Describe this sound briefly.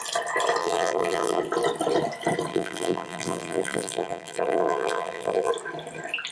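Blueberry syrup poured in a steady stream into a glass bottle, splashing and gurgling as the bottle fills.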